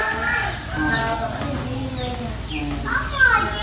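Children's voices chattering in the background, unclear and off-microphone, over a low steady hum.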